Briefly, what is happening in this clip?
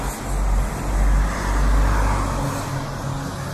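A car driving past.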